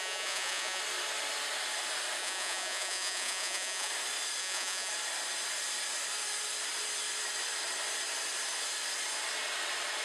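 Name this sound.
circular saw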